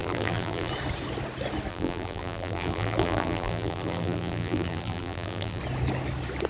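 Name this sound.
water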